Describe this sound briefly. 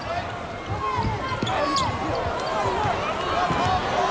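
Basketball game on a hardwood court: a ball dribbling and sneakers squeaking, over a steady noise of a large arena crowd.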